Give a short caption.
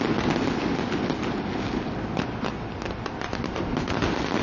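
High-altitude aerial fireworks going off.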